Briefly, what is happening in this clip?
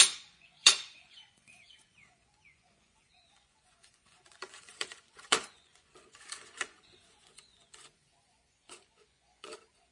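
Hammer striking a metal chisel driven into a green bamboo pole to split it into strips.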